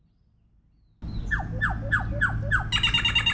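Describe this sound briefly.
Solitary black cacique (Cacicus solitarius) singing in three separate bouts.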